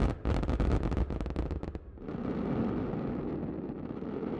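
A hundred 30 cm shakudama firework shells bursting at once, heard from about a kilometre away: a dense volley of sharp booms for about two seconds, then a continuous rolling rumble and crackle.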